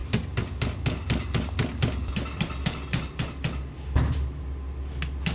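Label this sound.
cutting board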